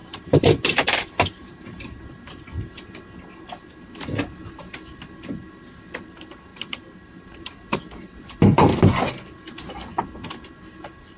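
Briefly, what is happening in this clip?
Scattered clicks, taps and knocks of hand tools (tape measure, steel square and pencil) being handled and set down on beech boards during marking out.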